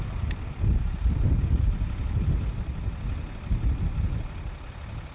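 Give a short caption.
Machine-gun fire in rapid bursts.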